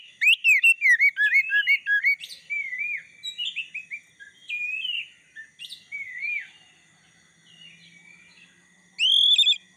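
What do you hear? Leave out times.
Black-breasted oriental magpie-robin singing.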